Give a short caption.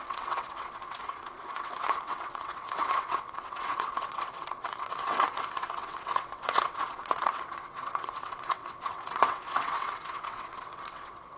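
Clear plastic wrapping crinkling and rustling as hands pull it off a packaged bundle of diamond painting drill bags, a continuous crackle with many small clicks.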